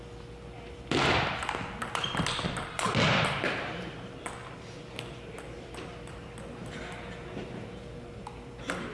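Table tennis ball and paddles in a reverberant gym: two loud sharp cracks about two seconds apart, each echoing away, with lighter ball clicks between and after as the point ends.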